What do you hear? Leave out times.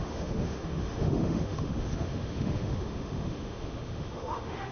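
Low, fluctuating rumble of wind buffeting a handlebar-mounted action camera and tyre noise from a BMX bike riding along a street, mixed with nearby car traffic.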